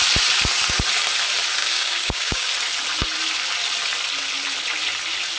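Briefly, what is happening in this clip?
Chicken pieces frying in hot oil in a nonstick pan: a steady sizzle with scattered pops and crackles.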